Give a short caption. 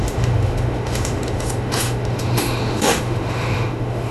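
Small metal parts clinking and rattling as spare soldering-iron tips are searched through: scattered light clicks.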